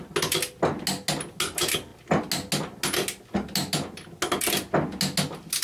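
Ratchet-style micrometer click torque wrench on the ring gear bolts: rapid metallic ratchet clicks and snaps in short bursts, several a second, as the bolts are run round and checked at 80 ft-lb.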